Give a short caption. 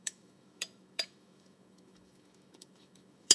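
Metal spoon clinking and knocking against a slow cooker's crock while spreading condensed soup: a few single clicks.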